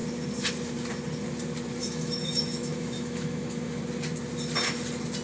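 Diesel train heard from inside the carriage as it moves along the platform: a steady low engine drone and rumble, with a couple of faint clicks.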